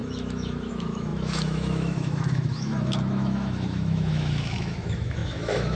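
A motor vehicle's engine running close by, a steady low hum that wavers slightly in pitch. Sharp clicks cut through it three times, the loudest about five and a half seconds in.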